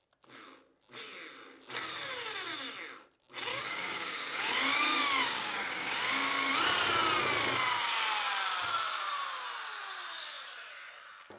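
Corded electric drill boring through an aluminium antenna tube: three short bursts of the trigger, then one long run in which the motor's pitch rises and falls as the bit bites, sliding slowly downward over the last few seconds before it stops.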